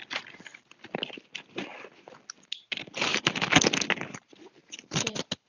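Medicine packets and other bag contents handled close to the microphone: irregular crinkling, scraping and small knocks, with the busiest stretch a little past halfway.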